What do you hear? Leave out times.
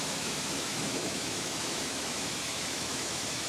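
High-pressure washer spray hissing steadily against a combine harvester's body, with a faint steady low hum underneath.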